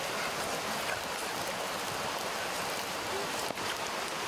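Whole fish roasting over an open wood fire: a steady, dense sizzling hiss with faint crackles, and one sharper pop about three and a half seconds in.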